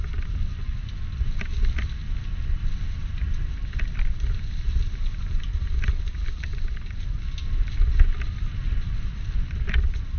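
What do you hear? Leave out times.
Electric mountain bike ride on a rough trail: wind rumbling on the camera microphone, with frequent short rattles and clicks from the bike and tyres over the ground.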